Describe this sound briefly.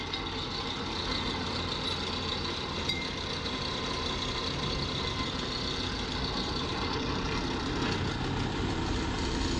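A motor running steadily.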